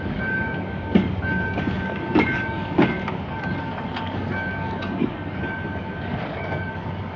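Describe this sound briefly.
G22 diesel-electric locomotive's horn blast.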